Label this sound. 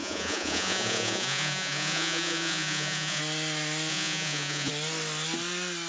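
chainsaw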